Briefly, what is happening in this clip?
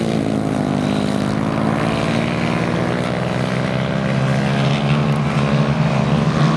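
Several small racing kart engines running together, their pitches rising and falling as the karts speed up and slow down through the corners.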